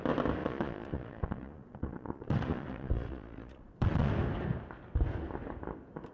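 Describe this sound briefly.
Aerial fireworks shells bursting one after another, each sharp bang trailing off in an echo.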